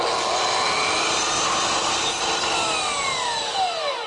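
DeWalt miter saw running and cutting through a strip of panel moulding, then winding down after the cut, its whine falling in pitch over the last second or two.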